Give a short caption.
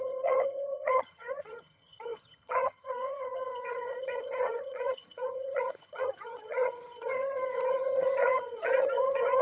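Pack of beagles baying on a rabbit's scent.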